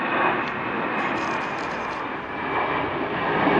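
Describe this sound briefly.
Jet airliner engines at takeoff power: a high whine that falls slowly in pitch over a steady rumble and hiss.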